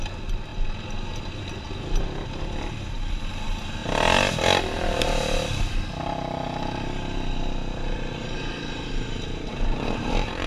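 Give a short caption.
ATV engine running steadily as the quad is ridden.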